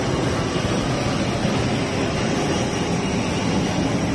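Jet airliner engine noise on the ramp: a loud, steady rush of noise with a thin high-pitched whine over it.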